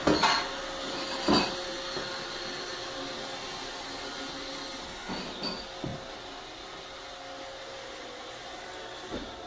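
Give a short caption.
A household machine running with a steady whir and a faint hum under it. Several short knocks and thumps cut through.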